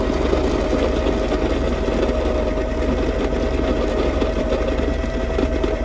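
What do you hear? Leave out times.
Baratza Encore conical burr grinder grinding coffee beans.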